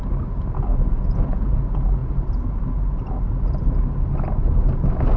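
Car driving in traffic, heard from inside the cabin: a steady low rumble of engine and tyre noise, with a brief louder rush of noise about five seconds in.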